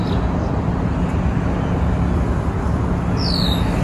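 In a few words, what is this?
bird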